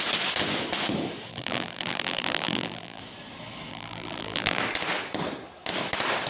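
Ground fountain firework hissing and crackling as it sprays sparks, in loud surges dotted with sharp cracks and pops.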